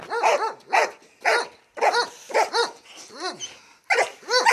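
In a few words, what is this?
dog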